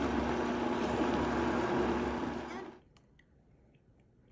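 Countertop blender motor running steadily, blending pineapple juice and fruit for popsicle mix. It cuts off about three seconds in, leaving faint room noise with a few small clicks.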